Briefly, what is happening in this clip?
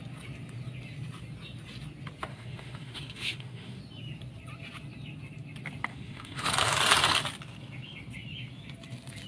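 Kittens scrabbling and moving about right at the phone, small scattered clicks and scuffles over a steady low hum.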